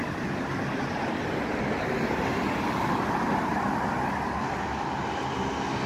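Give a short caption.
City road traffic.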